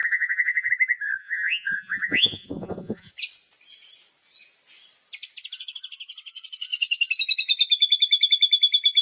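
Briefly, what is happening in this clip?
White-rumped shama (murai batu) singing loud 'kretekan': long rattling phrases of fast repeated notes that slide down in pitch, three of them with short pauses between.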